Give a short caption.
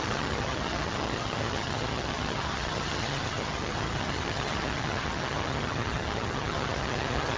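Steady rushing of a rain-fed waterfall in full flow, with wind buffeting the microphone in a few brief low gusts.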